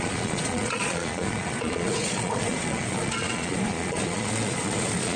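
Chicken pieces in a thick onion-and-yogurt masala sizzling in a pot over medium flame while a metal spoon stirs them, with a few sharp clicks of the spoon against the pot.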